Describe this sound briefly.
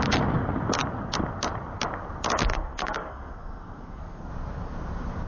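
Aerial fireworks shells bursting: many sharp bangs at irregular intervals, some single and some in quick clusters.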